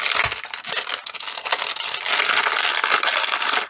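Clear plastic cellophane bag crinkling and crackling as it is handled and opened by hand, busiest in the second half.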